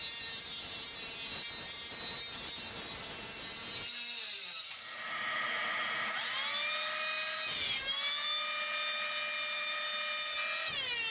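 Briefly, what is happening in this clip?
Delta 12-inch portable thickness planer running and planing boards: a steady motor whine with cutter noise, its pitch dipping and climbing back a few times as the load changes.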